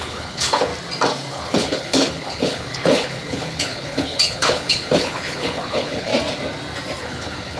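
A metal cooking utensil clinking and scraping against a pan, with sharp irregular knocks about twice a second, over a steady frying sizzle.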